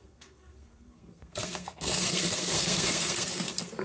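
Sewing machine stitching ribbon onto paper: a short run about one and a half seconds in, then a steady run of about two seconds that tapers off near the end.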